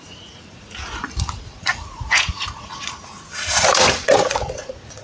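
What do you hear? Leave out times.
Water running hard from an outdoor ball-valve tap, splashing over a hand and onto potting soil.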